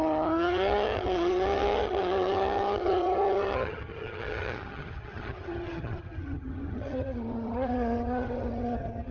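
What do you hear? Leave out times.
Sports-prototype race car engine revving through cone chicanes, its pitch dropping under braking and climbing again under acceleration, several times over.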